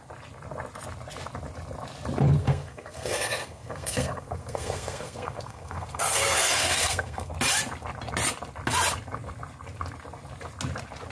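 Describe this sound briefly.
A few light clinks of a bowl and utensil on a pan.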